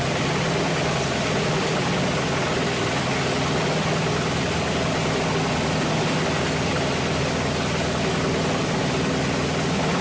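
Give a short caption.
A 28-inch plastic scrap grinder running loud and steady, its cutters chopping plastic scrap as it is fed into the hopper, over a steady low machine hum.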